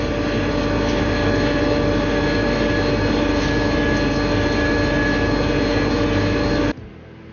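Benchtop drum sander running steadily, a hum with a steady whine, as a wooden board is sanded on it. The sound cuts off suddenly about six and a half seconds in.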